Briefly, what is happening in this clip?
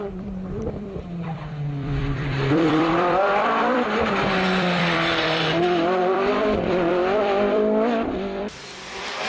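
Millington Diamond four-cylinder rally engines revving hard, the pitch climbing and dropping with gear changes and lifts, one car after another with abrupt changes between them.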